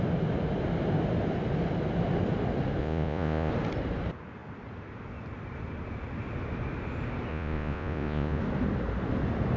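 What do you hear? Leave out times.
Electric commuter train rolling across a steel truss railroad bridge, a steady loud rumble of wheels on the track.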